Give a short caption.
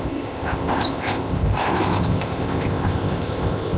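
Komatsu PC210LC-10 hydraulic excavator's diesel engine working steadily under load while it digs.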